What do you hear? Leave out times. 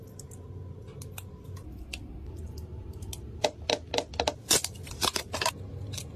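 Hands handling a press-on nail set's plastic tray and packaging.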